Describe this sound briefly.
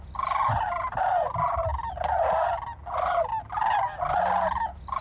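A flock of sandhill cranes calling, many overlapping calls repeating over and over.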